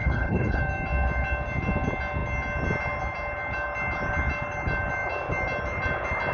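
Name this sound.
crossing bell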